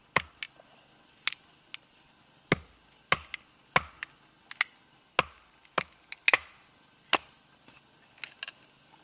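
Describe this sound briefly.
Batoning firewood: a wooden baton knocks repeatedly on the spine of a bushcraft knife set across small sticks on a chopping block, splitting them.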